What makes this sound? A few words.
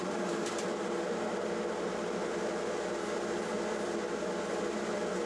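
wood lathe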